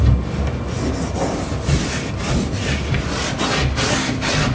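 Microfiber cloth rubbing over a varnished wooden cabinet door, a run of quick wiping strokes, each a short swish.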